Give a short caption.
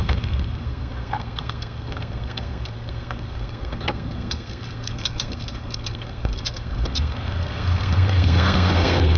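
Scattered metal clicks and clinks of tools and engine parts being handled under a car's hood, over a steady low hum.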